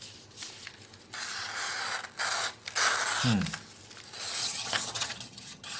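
A knife blade slicing through sheets of paper in several rasping strokes, the paper scraping and tearing. It is a paper-cutting test of an edge worn after dressing a deer, rough and "hairy" at its most used portion.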